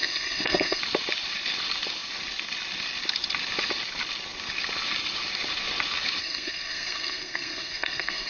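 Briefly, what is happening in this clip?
Mountain bike rolling along a gravel dirt track: a faint steady hiss of the tyres on the gravel.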